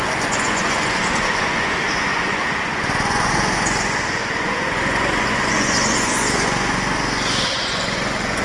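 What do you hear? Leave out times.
Go-kart engine heard from on board, running hard through a lap. Its pitch drops and climbs again several times as the kart slows for corners and accelerates out.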